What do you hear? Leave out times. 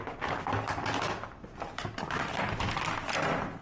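Paper and clear plastic packaging crinkling and rustling as it is handled.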